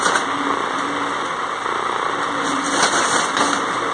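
A steady background hum, with a few faint rustles and clicks of crepe paper being handled as thread is tied around the gathered base of a paper flower.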